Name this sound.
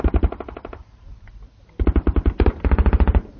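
machine gun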